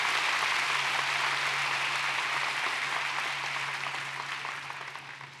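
Large arena crowd of graduates applauding, a sustained round of clapping that gradually dies down over the last couple of seconds.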